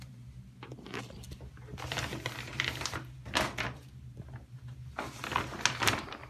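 Clear plastic shower curtain crinkling and rustling in irregular bursts as a cat pushes and shifts against it, over a low steady hum. It starts about half a second in and continues in spurts until near the end.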